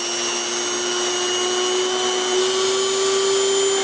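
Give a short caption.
Handheld rotary tool with a small buffing tip, polishing the steel hammer of a revolver. The motor runs at steady speed with a high whine.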